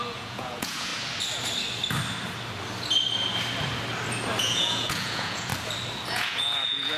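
Volleyball rally on an indoor sport court: sneakers squeaking sharply on the floor again and again, a few sharp smacks of the ball being hit, and players calling out, all with the echo of a large hall.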